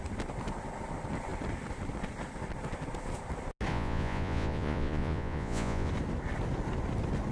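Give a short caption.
Express passenger train running at about 130 km/h: steady rumble and rushing air with rail clatter.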